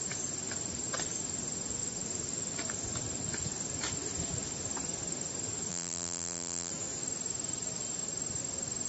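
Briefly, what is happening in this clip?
An insect's steady, unbroken high-pitched trill, with a few faint clicks.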